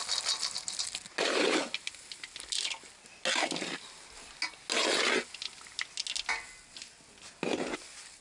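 Fried peanuts and coconut pieces pattering into a large metal kadai of thick spiced potato filling. A spatula then scrapes and turns the mash against the pan in about five separate strokes.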